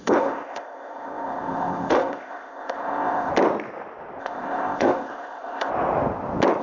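Five shots from a Daytona Tactical AR-15 carbine firing 150-grain .300 Blackout, at a slow, even pace of about one every one and a half seconds.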